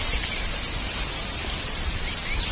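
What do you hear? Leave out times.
Wind rumbling unevenly on the microphone outdoors, with a faint hiss and a few faint ticks over it.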